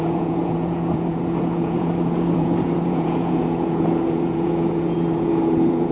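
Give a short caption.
A steady engine hum, a few low tones that hold level with slight shifts, over an even hiss.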